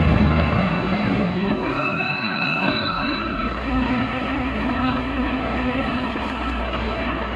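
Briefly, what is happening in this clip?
Motor grader's diesel engine running steadily as the machine grades a dirt road.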